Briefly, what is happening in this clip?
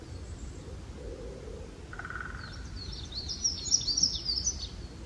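Woodland birds chirping and singing softly.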